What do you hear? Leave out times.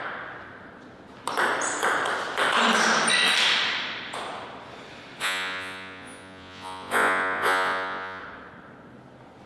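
Table tennis rallies: the celluloid-type ball clicking off rubber-covered bats and bouncing on the table, in several quick runs of hits with short pauses between points. Each click trails off in the hall's echo.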